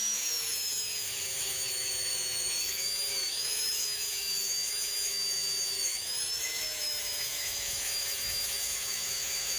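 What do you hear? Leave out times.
Handheld angle grinder running steadily, its disc cutting along the edge of a cement-filled loster mould to free the cast block.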